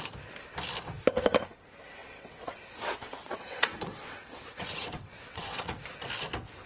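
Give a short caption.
Hand tools clinking, knocking and scraping on metal car suspension parts.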